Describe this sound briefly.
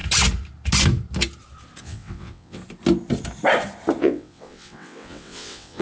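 Plastic refrigerator shelf supports and interior panels knocking and clicking as they are fitted back in place, mixed with a DeWalt cordless driver running in short spells to drive the screws home.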